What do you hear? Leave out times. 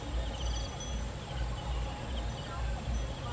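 Rural outdoor ambience: a steady low rumble with faint scattered bird chirps and a thin, steady high tone.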